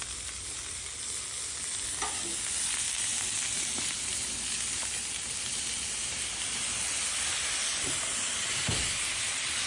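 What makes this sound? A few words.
griddle frying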